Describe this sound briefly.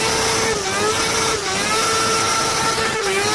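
Sport motorcycle engine held at high revs during a stationary burnout, the rear tyre spinning against the ground.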